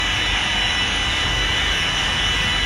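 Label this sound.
background noise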